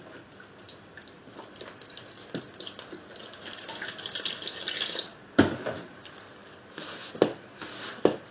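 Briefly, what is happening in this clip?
Water poured a little at a time into atta (whole-wheat flour) and stirred in with a spoon, with scattered sharp clicks of the spoon against the bowl.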